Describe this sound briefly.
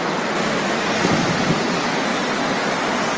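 Steady, even rushing of a flash-flood torrent: fast muddy floodwater surging through a creek and over the road and car park.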